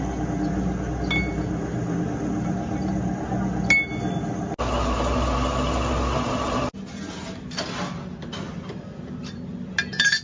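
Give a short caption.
Workshop machinery running steadily in several stretches that start and stop abruptly.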